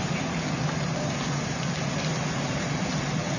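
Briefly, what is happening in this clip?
Fire engine's diesel engine running steadily, a continuous low drone.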